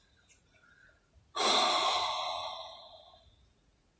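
A woman's single long sigh, a breathy exhale that starts suddenly about one and a half seconds in and fades out over nearly two seconds.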